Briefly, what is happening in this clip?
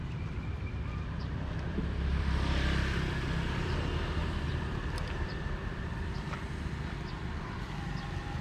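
Motorbike engines running along the road.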